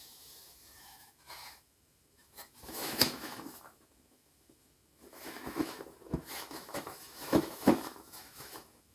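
Cardboard packaging handled by gloved hands: the box lid is opened and an inner cardboard box is lifted out. Two stretches of faint rustling and scraping, with a few sharp taps.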